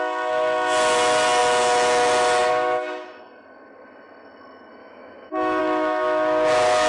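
Diesel freight locomotive's multi-tone air horn sounding two long blasts, a warning for the level crossing, with the locomotive running more quietly between them.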